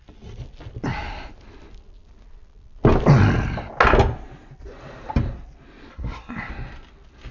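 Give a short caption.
Steel tire irons prying a tire bead up over a spoked motorcycle rim: irregular knocks and clanks of the irons against the rim, with rubber scraping as the bead is levered.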